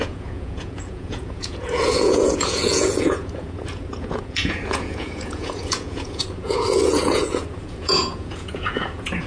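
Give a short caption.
Tableware clinking during a meal.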